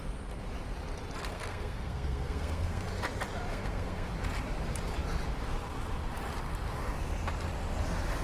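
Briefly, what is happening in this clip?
Riding noise from a bicycle-mounted action camera: wind rumbling on the microphone over the steady noise of city traffic, with a few sharp clicks.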